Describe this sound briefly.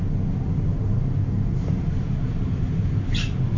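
Elevator car rising in its shaft: a steady low rumble from the ride, with a few faint clicks.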